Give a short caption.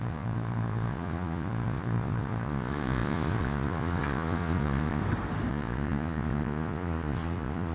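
Steady highway traffic: cars and trucks passing.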